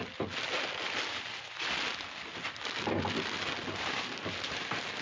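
Clear plastic packaging bags rustling and crinkling as plastic-wrapped clothes are handled, with a louder rustle about two and a half seconds in.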